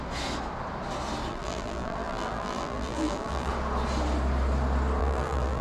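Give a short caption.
Heavy diesel truck engine running as a car-transporter truck moves slowly across the lot.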